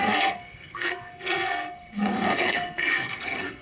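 Soaked rice being crushed by hand and dropped into a large pot of milk, the milk splashing and sloshing in several uneven bursts, with a sharp click about three quarters of the way through.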